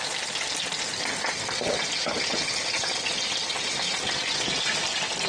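Guajillo chile sauce sizzling in hot fat as it cooks over browned chicken in a clay cazuela. A few light knocks of a wooden spoon against the pot as it is stirred.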